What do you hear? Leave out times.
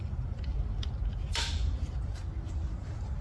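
Hose-cutting pliers snipping a PCV vacuum hose.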